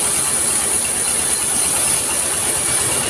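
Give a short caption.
Diesel-powered sawmill saw running steadily as it rips a long timber beam lengthwise.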